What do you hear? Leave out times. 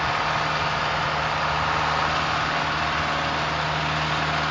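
John Deere 5100R diesel tractor running at a steady working speed while driving a rotary tiller, with a steady whine over the engine hum; the sound grows gradually louder as the tractor comes closer.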